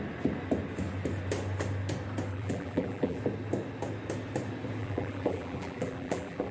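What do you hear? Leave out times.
Bakery machinery running with a fast, regular knocking over a low hum.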